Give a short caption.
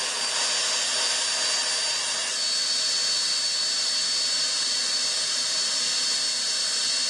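Black Diamond Jetforce avalanche airbag's battery-powered electric fan running at a loud, steady high-pitched whine, deflating the airbag: the automatic deflation phase that starts about three minutes after deployment.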